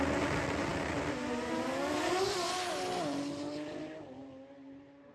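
Drag race cars launching off the starting line and accelerating hard down the strip: engine pitch climbs sharply at the launch, rises and drops again with the gear changes, then fades as the cars pull away.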